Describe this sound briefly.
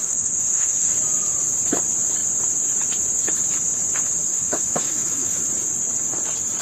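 Insect chorus: a steady, high-pitched continuous trill.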